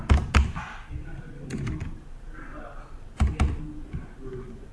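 Computer keyboard keystrokes as letters are deleted and retyped: a few separate sharp key presses in two quick pairs, with fainter taps between.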